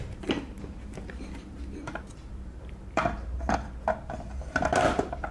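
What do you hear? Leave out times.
Sujata Dynamix 900-watt mixer grinder run on low speed, grinding whole garam masala spices in its stainless steel jar. A few clicks and knocks come first.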